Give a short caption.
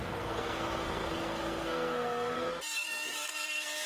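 Cat 239D compact track loader's diesel engine running.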